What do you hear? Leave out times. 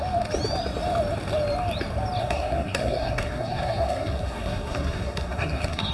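Doves cooing in repeated low, wavering phrases, with other birds chirping and whistling at a higher pitch.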